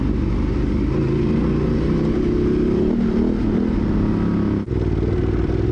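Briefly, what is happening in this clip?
Honda Transalp XL750's 755 cc parallel-twin engine, breathing through a Mivv Dakar exhaust and Arrow decat pipe, revving up and down without let-up under off-road riding.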